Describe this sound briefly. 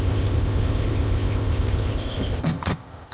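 Jeep Wrangler engine idling steadily.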